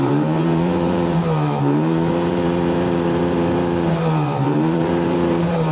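Suzuki Shogun 125 single-cylinder four-stroke engine starting and running with the throttle worked, its pitch dipping and climbing back twice, then falling near the end as it slows. It runs because its lost ignition is restored, with the broken coil wire bypassed by a jumper.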